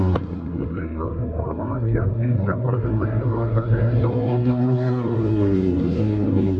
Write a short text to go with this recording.
World Superbikes 2002 ... WSB free-practice contd ... one point stereo mic to mini-disk ... date correct ... time probably not ...